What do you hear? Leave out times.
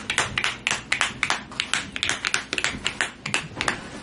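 Plastic compartment lids of a weekly AM/PM pill organizer being snapped shut one after another.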